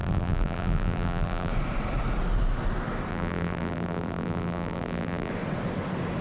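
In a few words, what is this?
car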